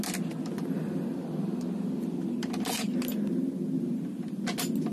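Car keys jingling and clicking as the key is put into the ignition lock and turned, a few sharp clicks with the loudest about three seconds in; the engine is not cranked. A steady low hum runs underneath.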